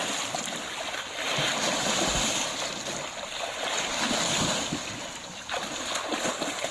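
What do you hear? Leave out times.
A swimmer's kicking legs and arms splashing through shallow river water, in spells of churning splashes with a few short lulls.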